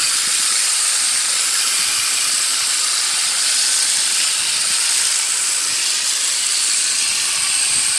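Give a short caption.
Wood lathe running with a wooden vase spinning on it while it is sanded.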